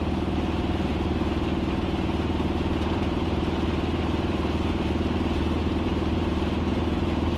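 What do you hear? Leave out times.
Classic VW Beetle's air-cooled flat-four engine running steadily while driving, heard from inside the cabin.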